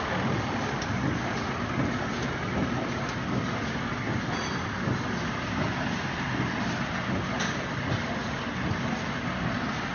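Sterilization pouch making machine running steadily: a continuous mechanical din scattered with faint short clicks, one louder click about seven seconds in.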